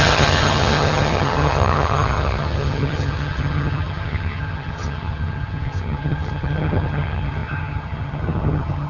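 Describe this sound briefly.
Northstar commuter train passing at speed.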